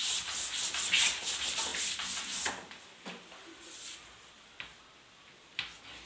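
Chalkboard being wiped with a cloth duster in quick back-and-forth rubbing strokes for about three seconds. A few light taps and scrapes of chalk on the board follow.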